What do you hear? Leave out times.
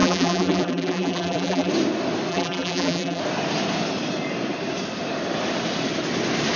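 Loud, steady rumble of enclosed autorack freight cars rolling past, with a rhythmic clatter of steel wheels over the rail joints.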